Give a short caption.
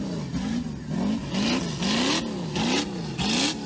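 Nissan Patrol's engine revved up and down over and over.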